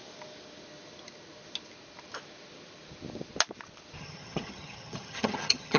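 Light clicks and taps of hand tools and small metal parts handled at a workbench. Faint for the first three seconds, then a quicker run of sharper clicks and knocks that grows louder near the end.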